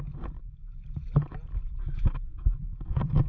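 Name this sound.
water splashing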